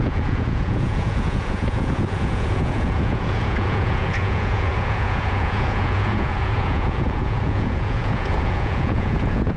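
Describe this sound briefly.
Wind rushing steadily over a bicycle-mounted camera's microphone while the bike moves at speed: a constant low rumble with hiss above it.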